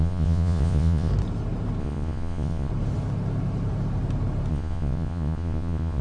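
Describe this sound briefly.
Kia Stinger GT's twin-turbo V6 and the car's running noise heard from inside the cabin: a steady low rumble as the car creeps along at low speed in Drive.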